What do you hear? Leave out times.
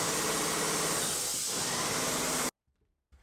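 Airless paint sprayer spraying a wall: a loud, steady hiss of paint leaving the spray tip under high pressure, with a faint pump hum beneath.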